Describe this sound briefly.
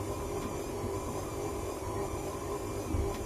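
KitchenAid Classic stand mixer running steadily, its motor whining evenly as the dough hook kneads bread dough in the steel bowl.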